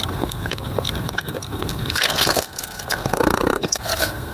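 Cutting a thin strip of 4 thou brass shim stock on a steel plate: scratchy scraping strokes and small metallic clicks, loudest a little past halfway.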